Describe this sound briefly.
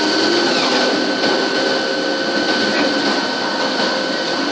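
CNC lathe running, its spindle turning a white plastic bar while the turning tool cuts it; a steady machine noise with a constant high-pitched hum.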